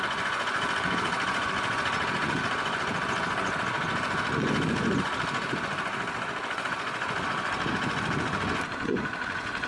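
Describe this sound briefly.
Two-wheel walking tractor's single-cylinder diesel engine running steadily under load as its steel cage wheels churn through a flooded rice paddy, with muddy water sloshing and splashing.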